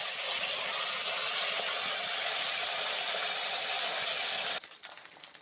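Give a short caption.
Fish heads frying in hot oil in a pan, a steady loud sizzle.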